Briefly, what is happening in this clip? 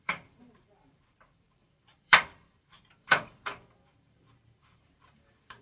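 Irregular sharp clicks and knocks, as of hard objects being handled or set down, a few dozen at uneven spacing with several much louder than the rest.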